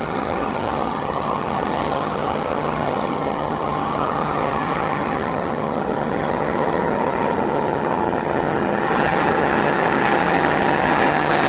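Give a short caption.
Four JetsMunt M166 model jet turbines of a 1/13-scale RC Airbus A380 running with a whine over a steady rush, getting louder throughout. The whine sinks slowly as the turbines spool down.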